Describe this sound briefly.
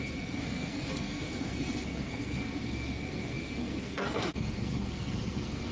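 Steady low rumble of a ramen kitchen's noodle-boiling station.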